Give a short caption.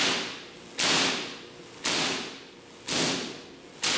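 Van de Graaff generator firing artificial lightning bolts into a metal cage.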